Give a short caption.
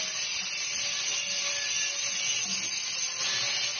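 Steady metal-workshop machinery noise: a continuous hum and hiss from running machines, with a faint wavering tone and scattered light knocks of sheet-metal work.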